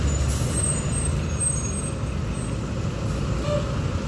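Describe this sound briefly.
Diesel engine of a large coach running steadily as the bus pulls away past the listener.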